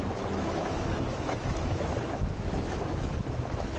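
Shallow river rapids rushing and splashing steadily over rocks, with wind buffeting the microphone.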